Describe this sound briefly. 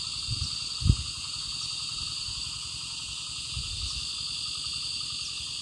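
Steady chorus of insects, a continuous high shrill with short pulsing trills now and then.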